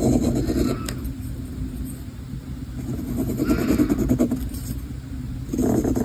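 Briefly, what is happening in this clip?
Kakimori brass dip nib scratching faintly across paper, drawing long lines in about four separate strokes with short pauses between them.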